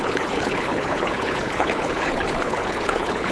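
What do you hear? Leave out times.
A steady, even rush of running water, with no change in level.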